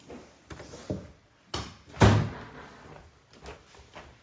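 A room door being pulled shut, its loudest thud about two seconds in, among several lighter knocks of handling and steps.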